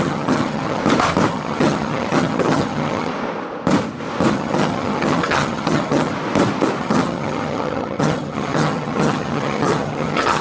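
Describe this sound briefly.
A Neapolitan-style daytime fireworks battery firing.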